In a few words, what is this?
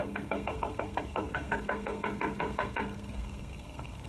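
makeup container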